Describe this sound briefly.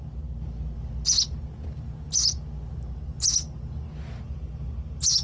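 Nestling sparrow giving short, high begging cheeps as it is hand-fed.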